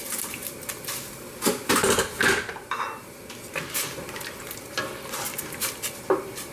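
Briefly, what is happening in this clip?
Beef cubes sizzling in oil in a stainless steel pot while a wooden spoon stirs and scrapes them, knocking against the pot.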